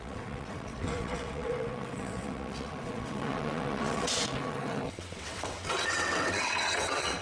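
Metal parts clinking and rattling, loudest in a stretch from about five and a half to seven seconds in.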